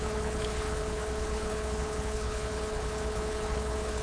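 Steady electrical hum and hiss from the recording setup, with two held tones, a mid-pitched whine over a low hum. A couple of faint clicks stand out, one early and one near the end.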